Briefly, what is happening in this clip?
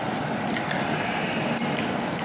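An egg being cracked and separated by hand over a stainless steel bowl.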